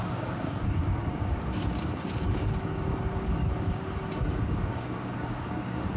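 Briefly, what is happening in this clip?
Steady mechanical hum with a low rumble, like an oven or kitchen fan running. Over it come a few light clicks and scrapes of tongs on a baking tray as baked cheese patties are turned over.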